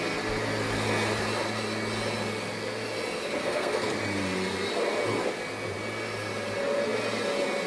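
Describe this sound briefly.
Kirby G7 upright vacuum cleaner running steadily in place.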